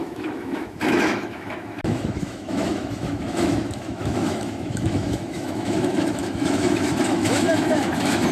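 Bullock cart rolling along a paved road, its spoked wheels and cart body rattling steadily as the oxen pull it.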